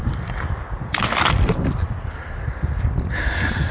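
A sharp crack of loose lava rock about a second in, two quick knocks close together, over a low rumble of wind on the microphone.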